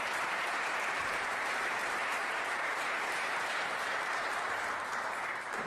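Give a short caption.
Audience applauding in a concert hall.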